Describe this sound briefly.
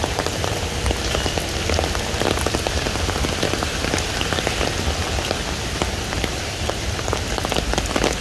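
Steady rain falling on wet paved ground: an even hiss with a dense patter of individual drops.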